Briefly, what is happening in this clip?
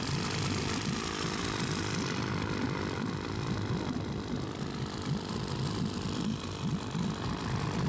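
Vikhr-30 two-stroke outboard motor idling steadily, warming up just after a cold start.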